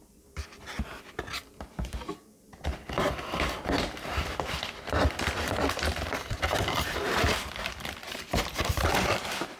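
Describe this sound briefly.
Unboxing handling noises: a few sharp plastic clicks and short rustles of paper and plastic.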